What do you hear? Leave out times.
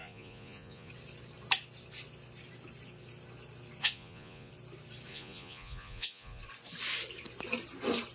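Handling sounds from a caulking gun loaded with a silicone tube and a narrow glass strip: a few sharp single clicks.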